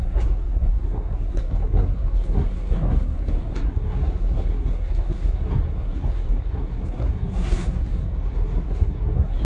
Narrow Gage Train Upper Silesia Poland